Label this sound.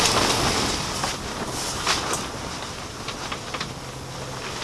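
food sizzling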